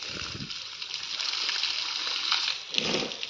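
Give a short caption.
Water jetting from a garden hose and splashing onto a wall, plants and brick paving: a steady gushing hiss that swells and fades as the jet moves.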